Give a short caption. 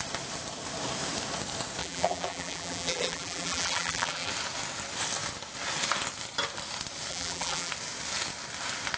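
Gai lan (Chinese broccoli) leaves sizzling in hot oil in a stainless steel wok as they are stirred and tossed, with a steady frying hiss and scattered sharp clicks and scrapes of the utensil against the pan.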